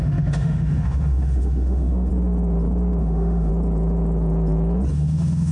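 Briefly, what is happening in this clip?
Classic car's engine heard from inside the cabin, climbing in pitch under acceleration and dropping back several times as the car is driven hard through the gears or lifted off.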